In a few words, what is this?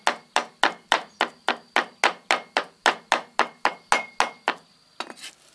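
cleaver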